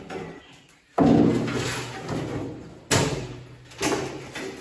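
A heavy slam about a second in that rings on for a moment, then two sharper knocks about two and three seconds later.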